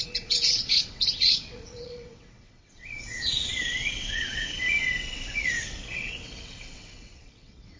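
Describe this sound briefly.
A series of wild bird calls.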